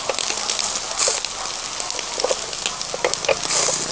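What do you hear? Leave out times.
Meat sizzling as it fries over a campfire, with frequent sharp pops and crackles throughout.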